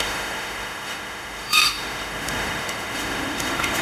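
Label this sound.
spoon and bowl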